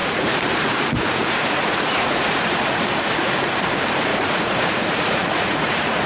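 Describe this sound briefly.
Steady rushing and splashing of water churning up against the edge of the ice.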